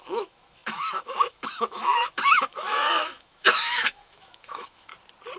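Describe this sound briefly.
A man blowing through a folded piece of paper pressed to his lips, making a string of buzzing, squealing bursts with a wavering pitch.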